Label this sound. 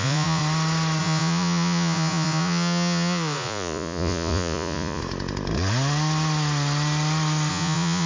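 chainsaw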